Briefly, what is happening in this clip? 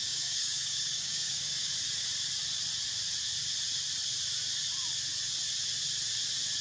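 Steady chorus of insects shrilling in the forest, several high buzzing tones held without a break, over a low steady hum.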